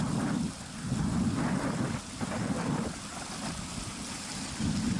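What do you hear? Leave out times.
Wind buffeting the microphone in uneven gusts over a steady hiss.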